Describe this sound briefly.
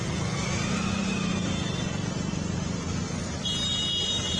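Road traffic moving through a flooded street: engines running under a steady wash of noise.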